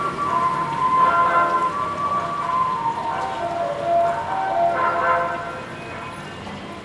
大仁街, Tamsui District, New Taipei City - Vendors Publicity
Old street, Traffic Sound, Vendors Publicity
Zoom H2n MS+XY
New Taipei City, Taiwan, March 2016